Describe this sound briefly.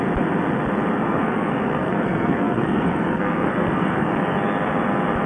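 Fresh Breeze Monster paramotor's two-stroke engine and propeller running steadily at flying power, over a haze of wind noise.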